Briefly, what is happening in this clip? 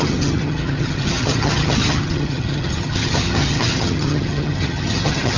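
Train passing on the line, a steady rumble with the wheels clicking rhythmically over rail joints.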